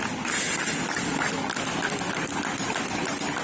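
Rhythmic hand clapping of sharp, evenly spaced claps that speed up from about three to about five a second, keeping time for the pulling team.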